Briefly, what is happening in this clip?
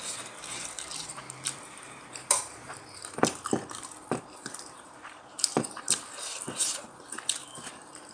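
Close-up mouth sounds of someone eating jengkol (dog-fruit beans) in chilli sauce with rice: irregular wet chewing, lip smacks and small clicks.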